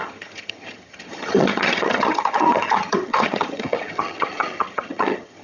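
Handling noise as a light's power cord is plugged in: a quick run of clicks, knocks and rustling, busiest from about one and a half seconds in and dying away before the end.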